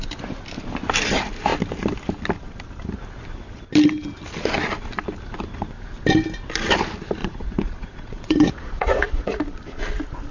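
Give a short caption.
Vegetables dropped and scraped from a wooden bowl into an aluminium milk can: an uneven series of knocks and clinks, some ringing briefly off the metal can.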